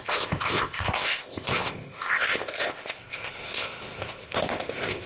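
Clear plastic stamp case and photopolymer stamps being handled: a run of irregular plastic clicks, taps and crinkles.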